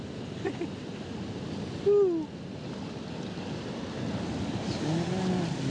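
Steady wash of sea surf and water running over shell-covered rocks. About one and a half seconds in there is a short falling vocal exclamation, and faint voices come near the end before a brief dropout.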